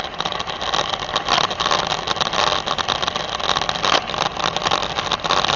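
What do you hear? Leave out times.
Bicycle tyres rolling over a crushed-gravel trail: a steady, gritty crunching and crackling noise.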